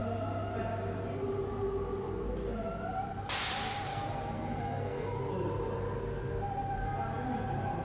Central Area, Cluj-Napoca, Rumänien - Cluj, cinema Florin Piersic, foyer
Inside the cinema foyer. The sounds of a christmas movie advertisment
and barsounds from the attached restaurant mixing up in the reverbing stone and glass architecture with a deep ventilaltion hum.
international city scapes - topographic field recordings and social ambiences